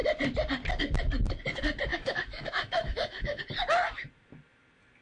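A boy laughing wildly and breathing hard right at the microphone, with low rumbling bumps as he moves close to it; it stops suddenly about four seconds in.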